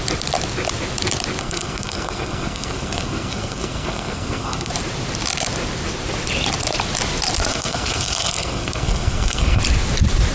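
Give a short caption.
A German Shepherd gnawing a large bone.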